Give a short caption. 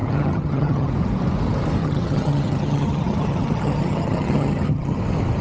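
Steady low rumble of road noise from a car driving along a city road.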